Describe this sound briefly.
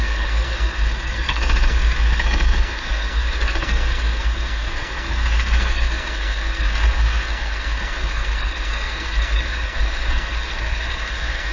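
Go-kart engine heard from onboard, running hard over a heavy low rumble.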